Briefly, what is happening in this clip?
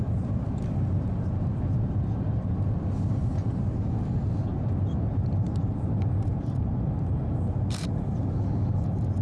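Steady low rumble of an Airbus A350-900's cabin in flight, engine and airflow noise heard from a seat behind the wing.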